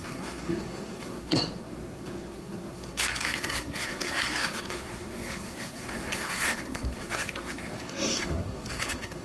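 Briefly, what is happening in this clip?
Paper being handled and pressed together during gluing: soft scattered rustles and scrapes.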